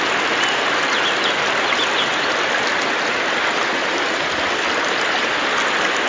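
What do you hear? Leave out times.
Steady rush of a flowing stream.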